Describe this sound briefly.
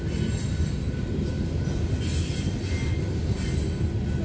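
Loaded coal hopper cars rolling past a grade crossing: a steady heavy rumble of steel wheels on rail with clicking over the joints.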